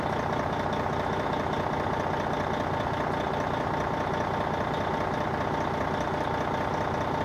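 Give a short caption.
Detroit Diesel Series 60 diesel of a 2002 MCI D4000 coach, heard on board from the rear, running under load.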